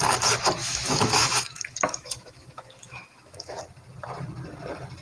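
Large kitchen knife chopping raw chicken thigh on a plastic cutting board, a quick run of chops for about the first second and a half. Later the cut pieces are scraped and slid off the board into a plate, a soft rubbing sound.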